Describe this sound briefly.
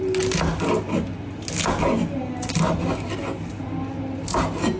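Chef's knife slicing cabbage on a bamboo cutting board.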